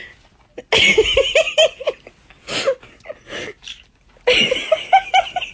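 A person laughing in two fits of quick, repeated bursts, the first about a second in and the second about four and a half seconds in.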